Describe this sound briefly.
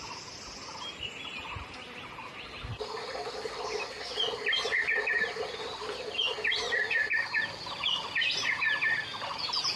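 Small birds chirping: clusters of short, quick, high chirps that come and go, over a faint steady drone.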